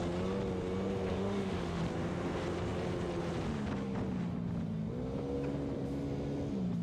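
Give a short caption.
ATV engine running under way, its pitch holding steady for stretches and rising and falling with the throttle.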